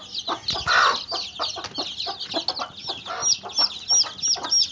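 A brood of newly hatched chicks peeping constantly in many overlapping high chirps. From about three seconds in, one chick's louder peeps stand out, repeating about three times a second.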